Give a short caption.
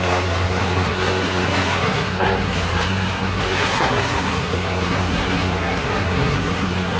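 Caterpillar 330C hydraulic excavator's diesel engine running steadily under load while its demolition grapple tears into a building.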